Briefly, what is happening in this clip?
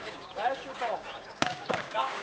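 A nohejbal (football tennis) ball being kicked and bouncing on a clay court in a rally, heard as short sharp impacts.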